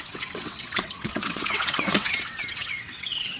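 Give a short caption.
Hands splashing and scooping in shallow muddy water, with irregular small splashes and sloshes.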